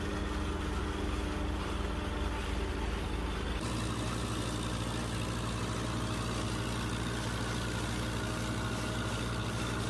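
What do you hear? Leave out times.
IMT 558 tractor's diesel engine running steadily.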